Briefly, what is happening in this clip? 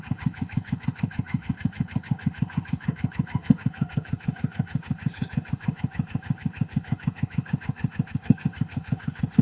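Single-cylinder diesel engine of a two-wheel walking tractor idling with an even, steady chugging beat.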